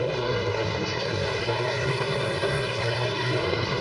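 P-51 Mustang fighters' piston engines running steadily on the ground, their propellers turning, with an unchanging drone.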